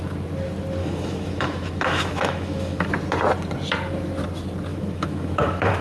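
Hands handling a cable around a desk and monitor: an irregular scatter of light clicks and knocks, the sharpest two close together near the end, over a steady low hum.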